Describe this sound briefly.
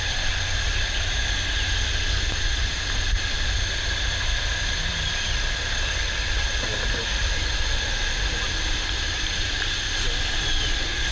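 Low rumble of wind buffeting the microphone.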